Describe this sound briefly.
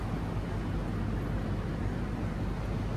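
iJooz orange juice vending machine running as its mechanism moves the chosen oranges toward the squeezer.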